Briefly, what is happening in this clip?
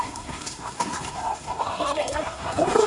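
A flock of free-range chickens clucking and calling continuously as they crowd around to feed, with a few louder calls standing out.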